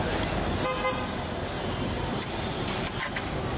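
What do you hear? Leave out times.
Busy street traffic noise.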